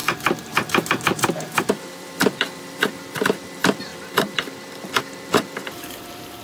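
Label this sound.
knife chopping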